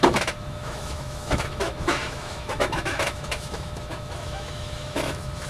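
Scattered short rustles and light knocks of things being handled, over a low steady hum.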